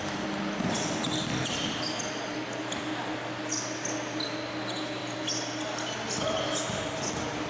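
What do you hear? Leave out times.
Basketball game on a hardwood court: sneakers squeaking in many short, high-pitched chirps as players cut and stop, with the ball bouncing now and then.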